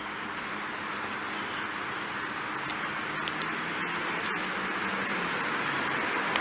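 Guinea pig grazing on lawn grass, with faint crunching and tearing as it chews, over a steady soft hiss of outdoor background.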